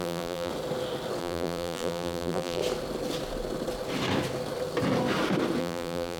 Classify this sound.
Sound effects > Objects / House appliances